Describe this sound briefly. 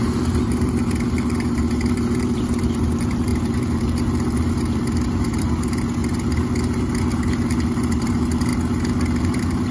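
Big-tire Buick Regal and Malibu wagon street-race cars idling loudly and steadily at the starting line, with no revving.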